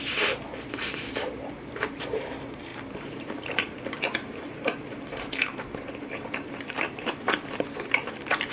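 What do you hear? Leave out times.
Close-miked eating: biting into and chewing a thin-crust pizza slice spread with garlic dipping sauce.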